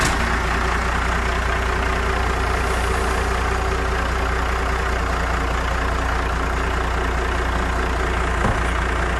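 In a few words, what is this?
diesel engine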